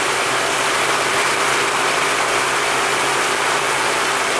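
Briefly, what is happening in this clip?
X'Air microlight's engine and propeller running at high power in a static rpm test, with a strong rush of propeller air over the engine note.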